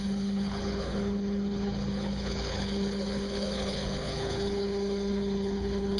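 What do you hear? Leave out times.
Maintenance vehicle's engine running at a steady speed: a loud, constant drone with a strong, even hum.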